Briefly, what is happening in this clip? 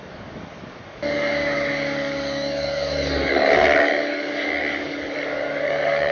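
Align T-Rex 600EFL Pro electric RC helicopter in flight: a steady whine of several tones from its motor, gears and rotor.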